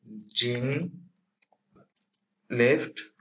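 Computer keyboard typing: faint, scattered key clicks between two short spoken phrases, which are the loudest sound.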